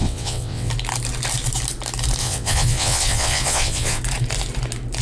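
Plastic wrapper of a trading-card cello pack crinkling and tearing as it is pulled open by hand, a faint, quick run of crackles.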